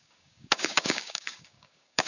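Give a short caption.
Handgun fired in rapid strings of sharp shots.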